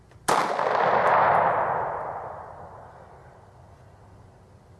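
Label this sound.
gunshot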